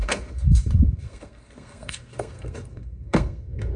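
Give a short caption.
Room door with a metal lever handle opened and pulled shut behind her: a string of latch clicks and knocks.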